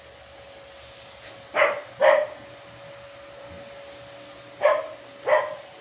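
A dog barking five times off camera: two barks in quick succession about two seconds in, then three more in a row from about five seconds in. A faint steady hum runs underneath.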